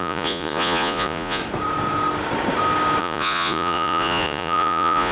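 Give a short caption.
Cat 395 excavator's travel alarm beeping steadily as the machine tracks up onto a trailer, over its running diesel engine, with scattered clanks and knocks from the steel tracks.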